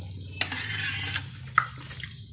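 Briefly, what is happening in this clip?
Metal spoon scooping and clinking against a metal saucepan of soup.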